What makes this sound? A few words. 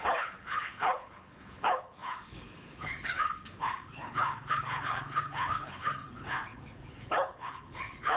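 dog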